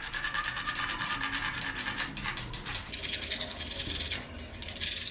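Wood-cutting hand saw sawing across a thin, hard 2 mm laminate 'railway sheet', the teeth rasping with rapid back-and-forth strokes. The saw is cutting the hard sheet fairly well.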